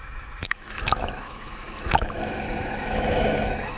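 Water gurgling and sloshing close up around the outboard's leg and its rear hydrofoil at the surface, with three sharp knocks in the first half.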